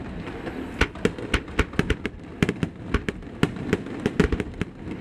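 Fireworks finale: aerial shells bursting in a rapid, irregular string of sharp bangs, about three a second, over a continuous background rumble.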